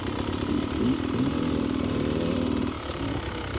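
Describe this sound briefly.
Off-road dirt bike engine revving up and down, with the throttle opened and closed in short bursts and brief drops between them.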